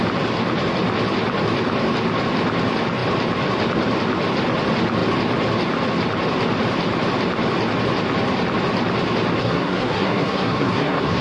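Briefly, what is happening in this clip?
Heidelberg SORMZ two-colour sheetfed offset printing press running, a loud, even mechanical din with a constant whine through it.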